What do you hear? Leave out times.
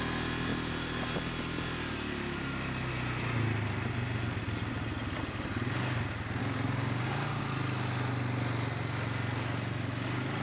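Polaris Sportsman 500 ATV's single-cylinder four-stroke engine running under way, its pitch rising and falling with the throttle.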